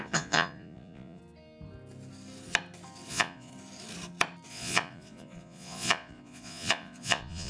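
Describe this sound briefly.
Kitchen knife cutting food on a cutting board.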